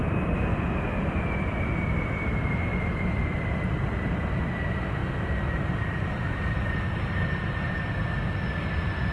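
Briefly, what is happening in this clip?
Boeing 747 jet engines: a steady low rumble with a high turbine whine that slowly falls in pitch as the jet passes.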